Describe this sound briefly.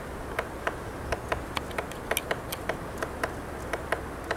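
Hairy woodpecker pecking into tree bark while it forages.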